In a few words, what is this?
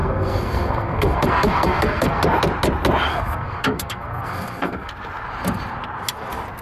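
wrench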